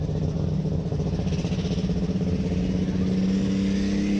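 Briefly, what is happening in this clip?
A lightweight superstock pulling tractor's engine running loud and steady at high revs.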